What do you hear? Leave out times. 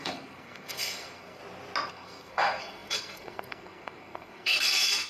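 Stainless steel kitchen vessels being handled: a string of separate clinks and knocks.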